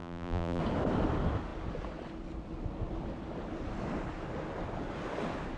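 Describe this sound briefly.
Small sea waves washing onto a beach.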